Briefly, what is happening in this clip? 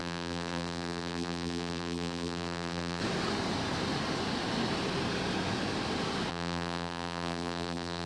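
Sany truck cranes' diesel engines running steadily, with a hum whose tones come and go as the cranes work the lift.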